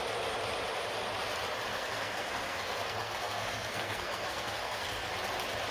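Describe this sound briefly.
A three-rail model freight train rolling past close by: a steady rumble of metal wheels on the track and the cars running over it, with no breaks.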